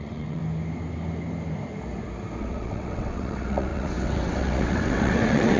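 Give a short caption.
SA134 diesel railcar passing on departure: engine running and wheels clicking over the rail joints.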